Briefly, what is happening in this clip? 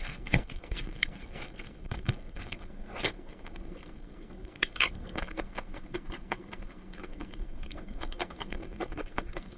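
Eating dal khichdi by hand: chewing with wet mouth sounds and a steady scatter of small sharp clicks and smacks, mixed with fingers squishing the soft rice and lentils on a steel plate.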